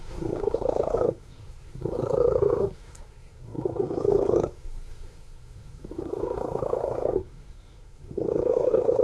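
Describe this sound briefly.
Tabby-and-white domestic cat purring, resting with its eyes half-closed.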